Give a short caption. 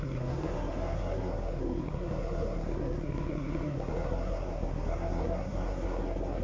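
2021 Polaris 570's single-cylinder engine running steadily under load, its pitch rising and falling a little with the throttle.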